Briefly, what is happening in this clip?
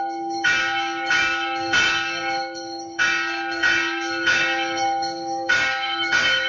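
Temple bell struck over and over in a steady rhythm of groups of two or three strikes, its tone ringing on between strokes.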